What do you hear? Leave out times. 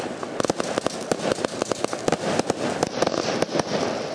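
A 600-shot compound firework cake firing.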